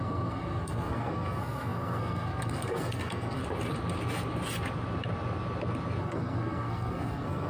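A few faint clicks and scrapes of a screwdriver and wire at a control relay's terminal screws, over a steady hum with a thin high tone.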